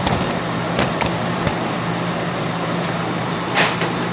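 Steady hum of the powered slot machine and workshop, with a few sharp clicks about a second in and a louder clack near the end as the man handles the open cabinet.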